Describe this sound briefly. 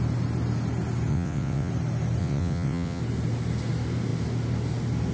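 Cars racing flat out.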